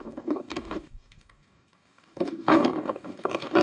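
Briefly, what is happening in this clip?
Bare koshiabura twigs clicking, knocking and rustling against one another and against plastic PET bottles as a bundle of cut branches is pushed into the bottles, in irregular clusters of sharp clicks.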